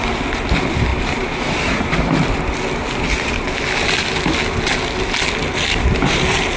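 Clear plastic wrapping crinkling and rustling as it is pulled off a cardboard box, with a burst of sharper crackles about two seconds in and a cluster more in the second half, over a steady background hiss.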